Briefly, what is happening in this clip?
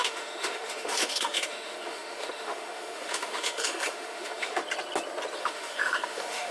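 Scattered light clicks of fingers typing on a laptop keyboard over a faint steady room hum.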